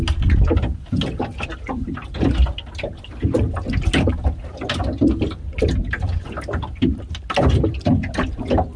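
Sea and boat noise on a small open fishing boat: a steady low rumble, with water against the hull and irregular knocks and clatters throughout.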